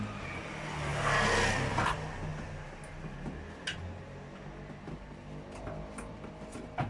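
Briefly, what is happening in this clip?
Hand-assembly of a chainsaw's guide bar and chain, the engine not running.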